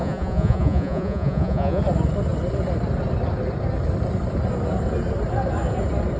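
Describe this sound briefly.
A steady low rumble with faint, indistinct voices over it.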